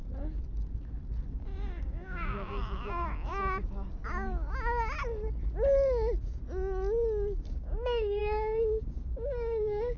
Chichester, West Sussex, UK - Barnaby's tiny 16 week old sounds
This is one of my nephews, Barnaby. He is about 16 weeks old and is starting to make all sorts of sounds. I love these little growls and utterances, a bit grizzly and then happy again... I love listening as he gets to grips with having a voice and exploring his ability to make noises with it. Sometimes he startles himself with his own sounds so I don't know how well he understands that he himself is making these noises! In this recording I am walking with Mel - Barnaby's mother and my sister-in-law - and we are chatting about his sounds. The recorder is in the pram and Barnaby is chatting into it. You can hear the rumble of the pram, the distant traffic, and us chatting about when my train home will be there. We pass into a tunnel at some point which makes Barnaby's sounds especially sonorous.
5 February 2015